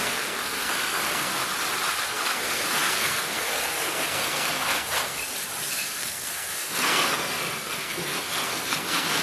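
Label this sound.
hose spray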